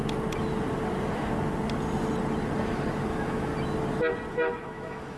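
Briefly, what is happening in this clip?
Steady mechanical hum from the moored cruise ship MS Eurodam.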